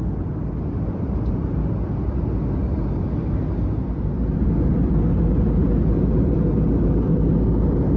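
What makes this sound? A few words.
airliner cabin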